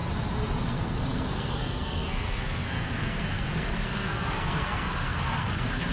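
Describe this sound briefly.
City street traffic: a steady low rumble of engines and tyres.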